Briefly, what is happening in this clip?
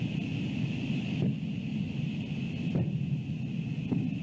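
Fireworks shells bursting at a distance: scattered sharp bangs, about ten of them, some close together, over a steady low rumble and hiss.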